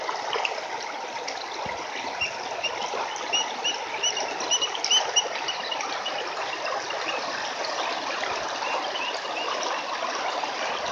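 Shallow creek water flowing and trickling steadily over stones. A string of short, high chirps runs through the first half.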